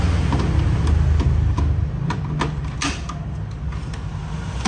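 Mechanical clicks and light clatter from a Kenwood B9 hi-fi system being operated, with a sharp, louder click about three seconds in. A low hum runs under the first two seconds.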